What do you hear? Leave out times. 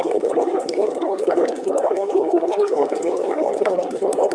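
Aquarium water bubbling steadily, a dense, even stream of small bubbles.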